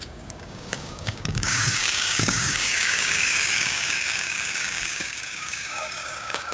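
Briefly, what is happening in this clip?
Plastic gears of a toy monster truck whirring loudly as its wheels are spun.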